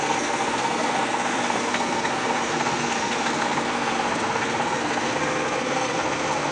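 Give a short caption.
Small pellet mill running steadily while pressing rice husk into pellets: a loud, dense machine noise with a steady hum and a faint high whine.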